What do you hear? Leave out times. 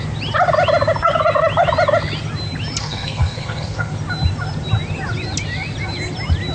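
Rio Grande wild turkey gobblers gobbling from the roost.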